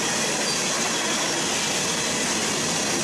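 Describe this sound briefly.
Empty coal cars of a freight train rolling past: a steady, loud rumble and rattle of steel wheels on the rails.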